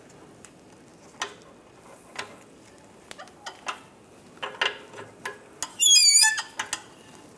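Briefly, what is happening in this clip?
Ratchet work on the rusted 15 mm exhaust flange nuts. First come scattered clicks and a few short squeaks of metal on metal.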